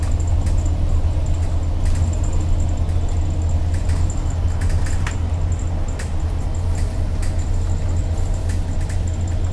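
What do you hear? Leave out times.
Steady low rumble inside a moving vehicle, with scattered light clicks and rattles and a faint on-and-off high whine.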